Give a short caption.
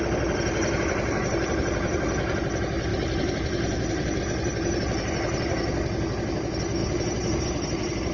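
Steady machine hum, like an idling engine, with many even tones.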